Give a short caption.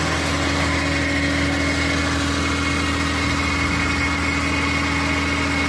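Dump truck engine running at a steady speed, driving the hydraulic hoist that raises the loaded tipper bed. A steady whine sits over the engine hum.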